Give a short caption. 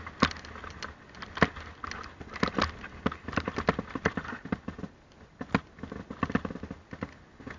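Mountain bike rolling down a rough gravel track.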